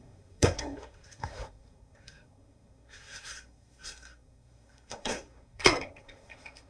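Plastic pill bottles being handled at a medicine cabinet: several sharp clicks and knocks, the loudest a little after halfway, with three short rattles in between.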